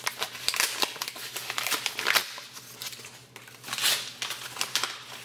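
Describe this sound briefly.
A mail package being opened by hand.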